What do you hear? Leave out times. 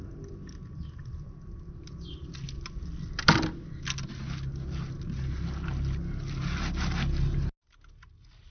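Pomegranate arils being squeezed and crushed by hand in a perforated metal colander, wet squelching with juice trickling and dripping through into the pot below.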